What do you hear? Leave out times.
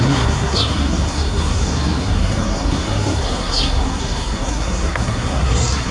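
A steady low rumble of background noise.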